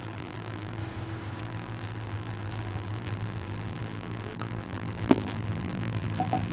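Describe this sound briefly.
A steady low mechanical hum and rumble that grows slightly louder.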